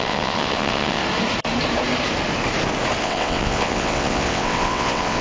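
Steel launched roller coaster train running at speed: a steady rumble of wheels on the track with wind rushing past the microphone. Riders let out long held screams near the start and again about four and a half seconds in, two voices overlapping.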